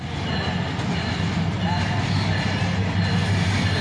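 Diesel locomotive of an approaching passenger train heard from a distance: a steady low engine rumble that slowly grows louder.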